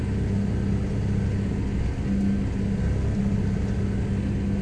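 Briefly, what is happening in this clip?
Kubota M7172 tractor's four-cylinder diesel engine running steadily under load while pulling a mounted plough, heard from inside the cab as a constant low hum.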